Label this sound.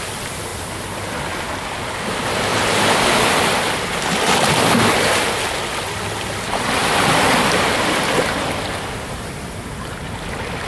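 ocean waves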